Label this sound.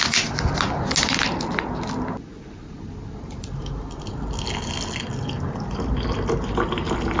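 pouring water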